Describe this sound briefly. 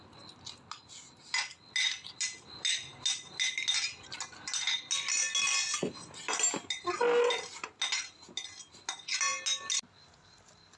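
Metal spoons clinking and scraping against ceramic plates in quick, irregular taps as people eat rice.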